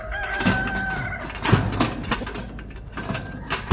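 A rooster crowing in a held, steady note during the first second or so, followed by several short, sharp sounds from the chickens in the pens.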